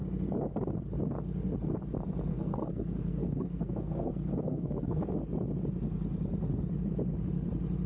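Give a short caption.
2015 Yamaha R1's crossplane inline-four engine idling steadily.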